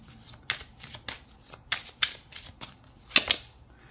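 A deck of oracle cards being shuffled by hand, the cards snapping against each other in a run of irregular clicks, loudest a little after three seconds in.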